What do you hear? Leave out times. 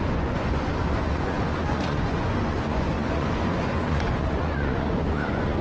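Steady outdoor ambience heard from high up: a low rumble of wind and distant city traffic.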